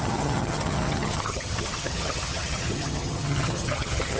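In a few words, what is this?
pouring sugar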